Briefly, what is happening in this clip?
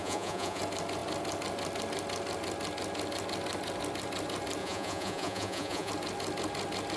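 Electric domestic sewing machine running at a steady, fast stitch rate as fabric is fed through under the presser foot.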